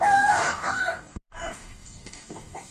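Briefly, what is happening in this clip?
Chicken calling: several squawks and clucks.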